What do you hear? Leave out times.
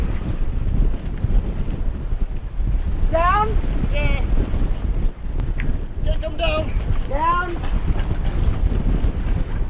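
Strong wind buffeting the microphone at sea: a loud, steady rumbling rush, broken a few times by brief distant calls.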